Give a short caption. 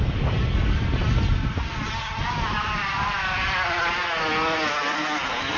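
Plastic bottle wedged against a bicycle wheel's spokes, buzzing like a motorbike engine, its pitch wavering up and down with the wheel's speed.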